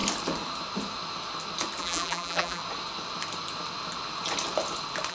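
A pan of soup simmering gently, with scattered small pops, as a silicone spoon stirs it and a cornflour slurry is poured in.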